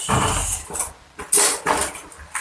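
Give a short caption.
Tools and metal parts clattering in a plastic toolbox as someone rummages through it, in about half a dozen irregular rattles.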